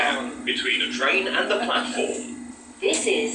Soundscapes > Urban
Recording from inside the train arriving at Mansion House station on District Line. doors opening and standard announcement including the iconic "Mind the Gap", the name of the station, the line and the next station. Recorded on an A02 Samsung phone ; May 9, 2025 ; 10:14
Ambiant, announcement, Field-recording, London-underground